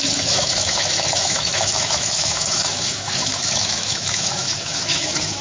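Hot chicken stock pouring from a pot through a metal mesh strainer into a plastic jug, a steady trickling splash.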